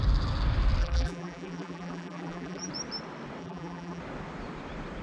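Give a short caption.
Steady high insect chirring outdoors, with wind buffeting the microphone.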